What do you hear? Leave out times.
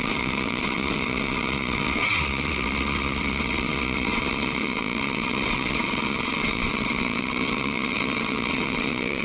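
KTM 200 two-stroke dirt bike engine under way.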